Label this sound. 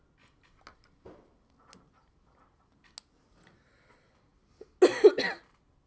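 cough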